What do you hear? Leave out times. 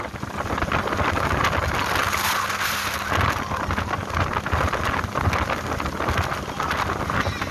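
Sea Ray motorboat's engine running steadily under way, the hull pushing through choppy water.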